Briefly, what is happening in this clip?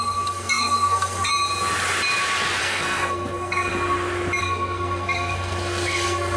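ACE commuter train's bi-level passenger cars rolling slowly past as the train pulls into the station.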